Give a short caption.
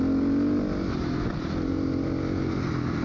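KTM dirt bike engine being ridden off-road, revving up and down repeatedly as the throttle is worked.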